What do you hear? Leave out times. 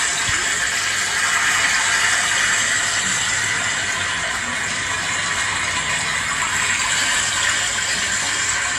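Steady, even rushing noise, like running water, unchanged throughout and loud.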